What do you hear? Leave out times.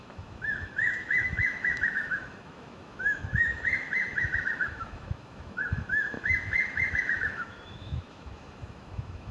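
Ornate hawk-eagle calling.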